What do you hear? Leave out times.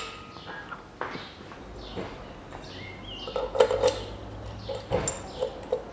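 Ratchet wrench clicking in short bursts of rapid metallic clicks, several times, as the engine's cylinder head bolts are run down and snugged before final torquing.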